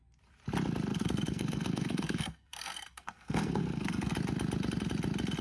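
Mitsubishi TL261 26cc two-stroke backpack brush cutter engine revved hard in repeated bursts of about two to three seconds. It drops off sharply between bursts, with one short blip in the middle.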